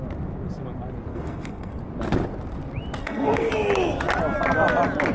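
BMX bike tyres rolling on concrete, then one sharp impact of the bike hitting the ground a little under two and a half seconds in. Onlookers then shout and whoop, with scattered sharp clicks.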